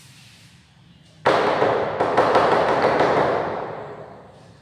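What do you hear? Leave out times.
Chalk being rubbed off a chalkboard: a faint, steady wiping for most of the time.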